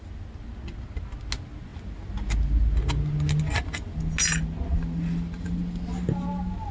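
Scattered small clicks and taps of fingers handling a smartphone and picking at its shattered screen glass, with one sharper click just past the middle. A low steady hum comes in about two and a half seconds in.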